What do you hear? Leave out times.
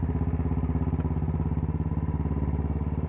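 Motorcycle engine running under way as the bike is ridden, with a steady pulsing beat.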